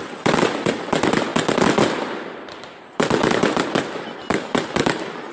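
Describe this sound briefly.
Aerial fireworks going off.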